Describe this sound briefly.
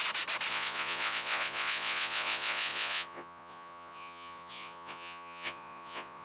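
Hand paint scraper scraping thin old finish off a wooden cabinet panel.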